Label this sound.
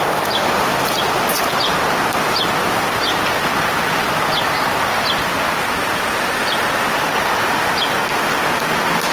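tennis ball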